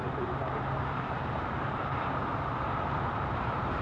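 Emergency vehicles idling at close range: a steady low engine hum under an even wash of noise.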